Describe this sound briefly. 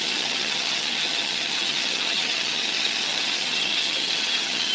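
Steady, even hiss of compressed air from a spray gun misting hydrochrome solution onto a pot in a spray booth.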